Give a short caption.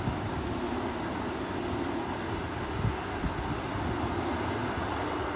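Vande Bharat Express electric trainset passing close at speed: a loud, steady rush of wheels on rails and rushing air as the coaches go by.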